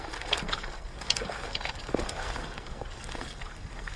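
Water splashing in irregular bursts as a hooked trout thrashes at the surface and is scooped into a landing net, over the steady rush of the stream.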